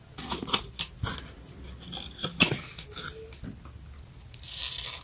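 Small cardboard box of live hornworms opened and handled: scattered sharp clicks and crackles of the card flaps, then a short rustle about four and a half seconds in.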